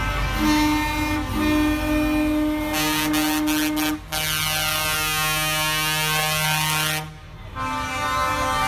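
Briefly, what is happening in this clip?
Truck air horns blowing in long held blasts, several tones sounding together as a chord.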